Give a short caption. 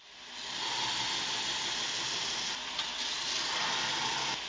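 Belt grinder grinding a steel knife blank.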